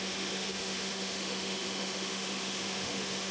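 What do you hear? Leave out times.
Standing DR class 01 steam locomotive 01 118 giving off a loud, steady hiss of steam.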